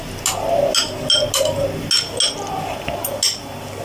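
A metal spoon clinking against a small glass bowl while scraping out curd, in a series of sharp, irregular clinks, about nine in four seconds.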